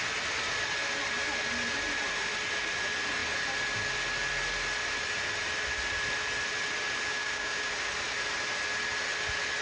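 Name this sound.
motor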